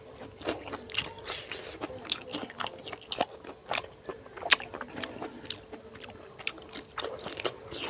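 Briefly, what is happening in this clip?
Close-miked chewing of a mouthful of rice and pork curry, with frequent sharp wet mouth clicks and lip smacks throughout. A faint steady hum runs underneath.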